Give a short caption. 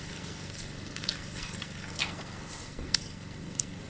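Hot water trickling from a small pot into a paper coffee filter set in a plastic cup, with scattered light clicks and rustles as the wet filter is handled. A steady low hum runs underneath.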